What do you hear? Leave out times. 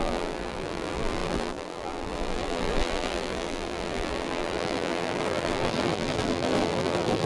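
Waves breaking and washing up the beach, with wind buffeting the microphone.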